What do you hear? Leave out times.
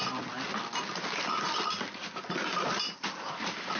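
Rummaging through trash in a dumpster: a steady run of rustling and clatter, with glass wine bottles clinking and knocking against each other.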